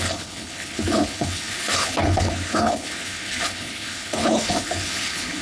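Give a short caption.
A metal spoon scraping and stirring bitter gourd, onions and dry spices around an aluminium kadhai, mixing the masala into the fried karela, over a light sizzle of oil. The scrapes come irregularly.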